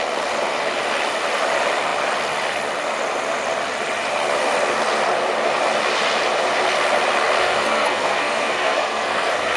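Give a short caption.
Passenger hovercraft moving slowly on its air cushion: a loud, steady rush of lift-fan and ducted-propeller noise with engine hum underneath.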